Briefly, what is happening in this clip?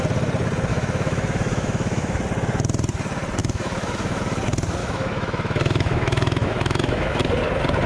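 Small single-cylinder mini bike engine running under throttle as the bike is ridden, its speed rising and falling.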